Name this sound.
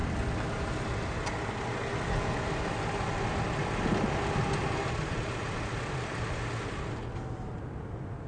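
car engine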